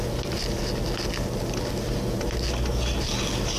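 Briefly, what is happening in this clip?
Antique Irwin auger bit turned in a hand brace, boring into a poplar board.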